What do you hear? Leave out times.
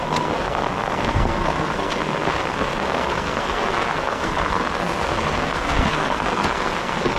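Heavy rain falling steadily on grass, leaves and wet ground, a dense even hiss dotted with many sharp individual drop hits.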